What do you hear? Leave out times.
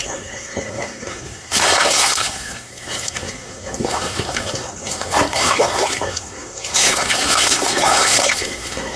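Hands groping and splashing in shallow muddy water, in irregular splashes and sloshes with short pauses between them.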